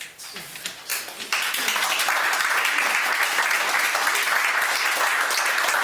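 Audience applause: a few scattered claps at first, then full, steady applause from a little under one and a half seconds in.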